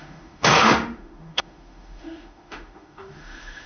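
Hand tools being handled on a workbench: a short metal rattle a little over half a second in, then one sharp click and a few faint ticks.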